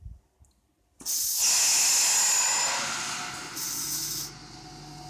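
Sudden loud hiss of air rushing into the vacuum emulsifying mixer's vessel as the perfume inlet is opened under vacuum, fading over a few seconds. A second short, high hiss comes near the middle, then a steady, quieter machine hum.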